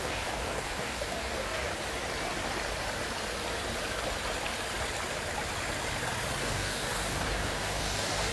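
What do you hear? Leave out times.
Steady sound of running water from a small man-made garden stream trickling over stones into a pond.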